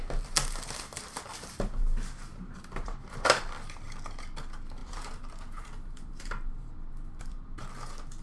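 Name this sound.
card pack wrapper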